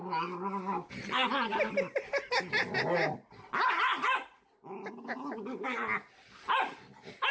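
Cane Corso puppy growling, yelping and barking in a rough play-fight with its mother, in a run of loud bursts: longer, wavering cries in the first half, then shorter sharp barks toward the end.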